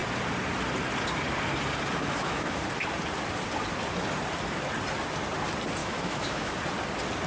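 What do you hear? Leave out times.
Steady rain falling, with scattered individual drop ticks and a faint low rumble underneath.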